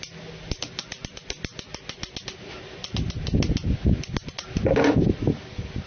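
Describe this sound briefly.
Steel bolts, nuts and threaded rod of a homemade hand tool being handled and worked on a workbench: several bursts of rapid light metallic clicking and rattling with short pauses between them.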